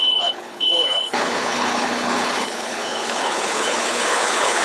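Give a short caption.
Heavy vehicle and mobile crane engines running in a yard.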